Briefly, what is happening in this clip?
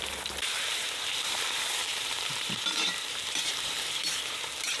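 Beef chunks sizzling as they fry in hot rendered beef fat and onions in a kazan.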